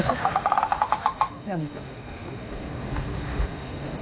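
Steady high chirring of crickets in a night-time chorus. In the first second and a half it is joined by a quick run of about a dozen short pitched pips.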